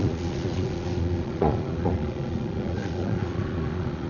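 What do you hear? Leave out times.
Express people-mover tram running, heard from inside the car: a steady low rumble with a constant two-note electrical hum.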